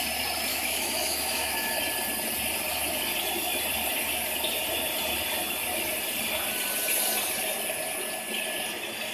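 Induction hardening machine tool quenching a small shaft: a steady rush of quench water spraying in the tank, with thin steady whine tones over it. A low hum under it stops about seven seconds in.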